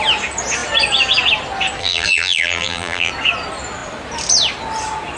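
Birds chirping: a string of short, high, downward-sweeping chirps, with a quick run of notes about half a second in and the loudest calls near the middle.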